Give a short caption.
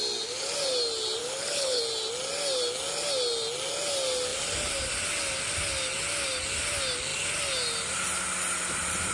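Electric grinder with a sanding disc running against an ebony axe handle.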